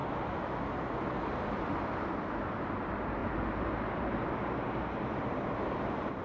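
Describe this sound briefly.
Airbus A380-841's four Rolls-Royce Trent 970 jet engines running at taxi power, a loud steady jet noise with a faint whine.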